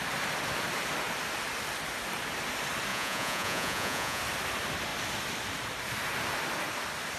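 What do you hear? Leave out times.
Small waves breaking and washing up a sandy beach.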